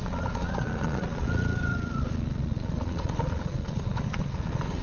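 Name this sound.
rooster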